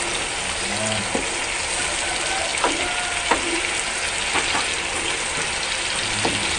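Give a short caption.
Spice paste sizzling steadily as it fries in oil in a small pan, with a spatula scraping and clicking against the pan now and then as it is stirred. The paste is being fried until fragrant and kept moving so it does not burn.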